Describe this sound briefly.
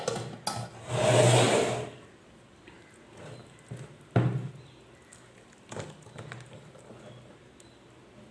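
Metal spoon and wire whisk clinking against a steel tin and a glass bowl.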